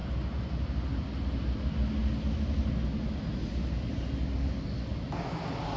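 Steady low rumble of nearby city road traffic, which switches abruptly to a brighter hiss about five seconds in.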